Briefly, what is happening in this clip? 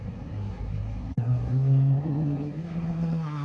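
Cars driving past one after another on a road, engines revving, their pitch sweeping down as each one passes.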